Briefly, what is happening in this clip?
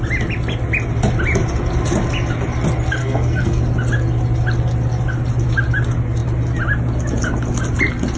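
Ducklings peeping in many short, high calls while they peck at a cabbage leaf.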